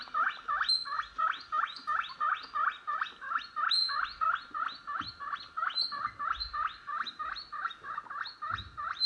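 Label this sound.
guinea pig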